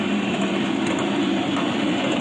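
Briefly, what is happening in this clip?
FR-1000 continuous band sealer running: its motor and conveyor belts make a steady mechanical rattle with fine rapid ticking.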